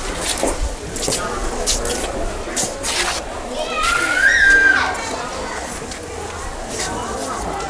berlin, herzbergstraße: dong xuan center, halle - the city, the country & me: dong xuan center, hall 1
soundwalk through hall 1 of the dong xuan center, a vietnamese indoor market with hundreds of shops where you will find everything and anything (food, clothes, shoes, electrical appliance, toys, videos, hairdressers, betting offices, nail and beauty studios, restaurants etc.)
the city, the country & me: march 6, 2011
Berlin, Deutschland, 6 March 2011, 15:47